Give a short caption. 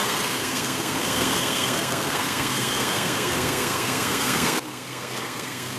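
Small waves washing onto a pebble shore, with steady wind noise on the microphone.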